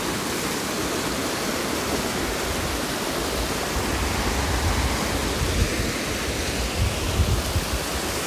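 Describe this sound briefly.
Steady rushing and hiss of a mountain stream's water spilling over rocks below a small waterfall.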